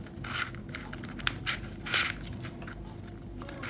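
Plastic twisty-puzzle cube, a deformed 3x3 cube-in-cube, being turned by hand: a few short scratchy turns of the plastic layers and one sharp click.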